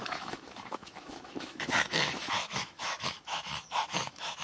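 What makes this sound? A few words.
dog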